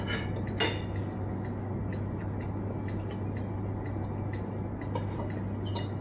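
Cutlery clinking against a bowl of meatball soup during eating, in a few scattered clinks; the sharpest comes about half a second in. A steady low hum runs underneath.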